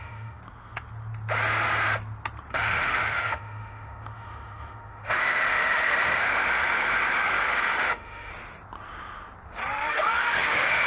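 Electric drill running in four bursts, the two later ones longer, the motor's pitch rising as it spins up: drilling out the rivets of a metal shelf.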